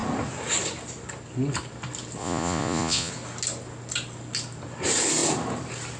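A man eating cold mixed noodles: light clicks of chopsticks against the bowl as the noodles are lifted, then one loud slurp of noodles about five seconds in. A steady low washing-machine hum runs underneath.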